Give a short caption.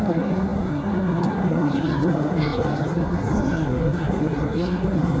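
Backpacking stove burner running under a pot with a steady rushing noise.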